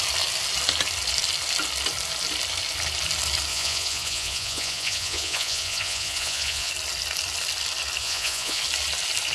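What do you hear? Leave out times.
Chopped tomatoes with onion and curry leaves frying in hot oil in a pot: a steady sizzling hiss, with a few light knocks now and then.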